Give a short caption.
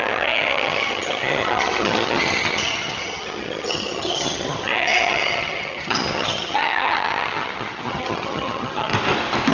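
Futsal ball being kicked and bouncing on a sports hall floor, repeated sharp thuds that echo in the hall, mixed with shouts from players and spectators throughout.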